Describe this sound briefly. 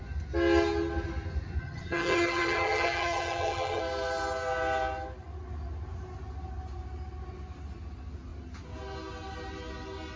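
Lead Union Pacific GE AC4400CW diesel locomotive sounding its air horn for the grade crossing in a series of long and short blasts, several chime tones at once, over the low rumble of the approaching freight train.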